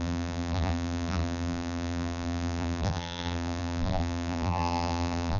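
Computer keyboard keys pressed one at a time, slow one-finger typing: a handful of separate keystrokes about a second apart, with a faint steady hum beneath.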